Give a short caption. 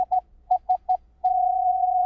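Morse code sidetone from an external sidetone generator.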